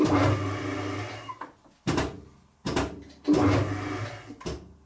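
Lathe motor started and stopped in short jerks, forward and in reverse, about six times: each a clunk, then a brief hum that dies away. The twist drill is jammed fast in the aluminium bronze workpiece and does not free.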